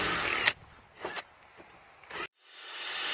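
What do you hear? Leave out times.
Cordless drill boring and hollowing out a PVC cap. It starts with a few short bursts.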